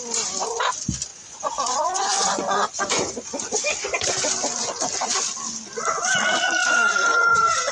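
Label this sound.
rooster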